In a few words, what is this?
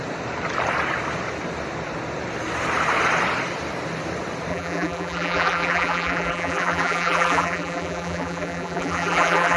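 ocean waves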